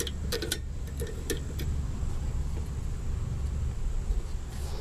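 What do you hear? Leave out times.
Cordless drill with a socket bit running in short bursts, driving bolts on a small engine as a carburetor is fitted, with clinks of metal parts and tools in between.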